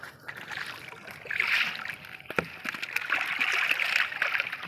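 Seawater splashing and sloshing against a boat's hull as a fishing net is worked over the side, growing louder about one and a half seconds in, with one sharp knock about two and a half seconds in.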